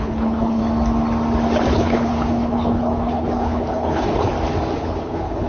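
Distant motorboat engine droning at a steady pitch, over a low rumble of wind on the microphone and the wash of small waves on the shore.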